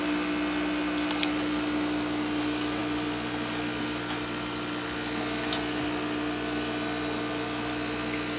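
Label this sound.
aquarium pump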